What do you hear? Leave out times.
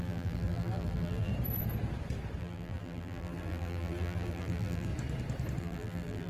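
Street noise of road traffic, vehicles running with a steady low rumble, under indistinct voices.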